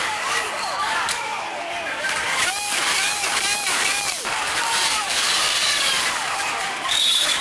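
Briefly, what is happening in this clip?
Indoor basketball game: a ball bouncing on a hardwood court, sneakers squeaking and players and spectators shouting.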